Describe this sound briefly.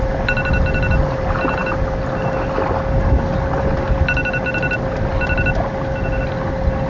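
Wind noise buffeting the microphone over a steady faint hum.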